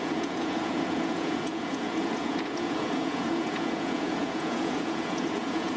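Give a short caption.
A few clinks of a spoon stirring jackfruit batter in a bowl.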